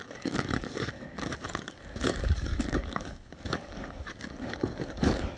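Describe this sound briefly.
Footsteps crunching and scraping on loose rocky ground while picking a way down a steep slope, in an irregular series of short crunches.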